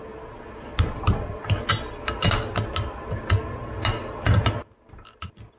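Click-type torque wrench ratcheting in a run of sharp, irregular clicks as the rocker studs on an aluminium cylinder head are tightened down to 45 ft-lbs. The clicking starts about a second in and stops shortly before the end, leaving only faint ticks.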